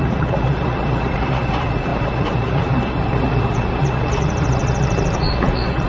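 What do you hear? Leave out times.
Small motorboat's engine running steadily under way, heard from on board as a constant low drone with water and hull noise, and a thin steady high whine over it.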